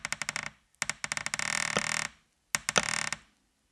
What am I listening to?
Sound effects > Objects / House appliances
Variations on a squeaky window, for the needs of a movie.